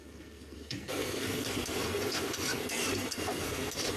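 Onion-tomato masala frying and sizzling in a metal kadai while a metal spoon stirs and scrapes it, starting suddenly about a second in as a steady crackling hiss with small clicks.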